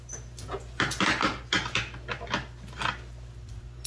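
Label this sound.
sockets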